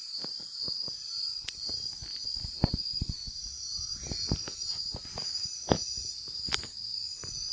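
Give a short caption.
Night chorus of crickets and other insects.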